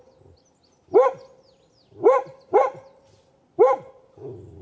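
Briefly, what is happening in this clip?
A dog barking over and over, in quick groups of two to four barks with short pauses between them.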